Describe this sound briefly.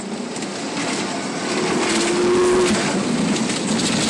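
Cadillac Escalade driving off-road across a rough grass field, heard from inside the cabin: steady engine and tyre noise with frequent knocks and rattles over the bumps.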